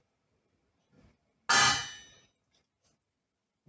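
A single metallic clang of cookware, ringing briefly and dying away within about half a second.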